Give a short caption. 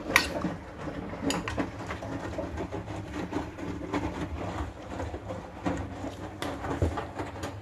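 Hoover H-Wash 500 front-loading washing machine in its final rinse: the drum turning with water sloshing and wet laundry tumbling and splashing, over a steady low motor hum.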